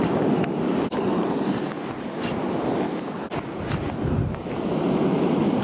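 Steady rushing noise of wind buffeting the microphone, with a couple of sharp clicks.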